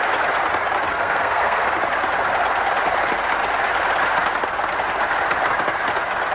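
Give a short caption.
15-inch gauge steam locomotive No.5, Hercules, of the Romney, Hythe & Dymchurch Railway running steadily along the line. Its exhaust and wheels on the rails blend into an even, continuous rush with no clear beat.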